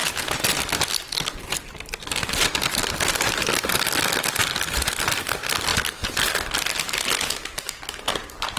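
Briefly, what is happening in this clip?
Close-up crunching and chewing of Balaji potato wafers, with the crinkle of the chip packets.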